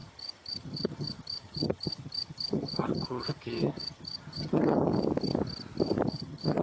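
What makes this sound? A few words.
cricket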